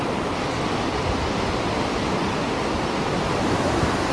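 Steady rush of water from the Petrohué River's waterfalls and rapids, even and unbroken.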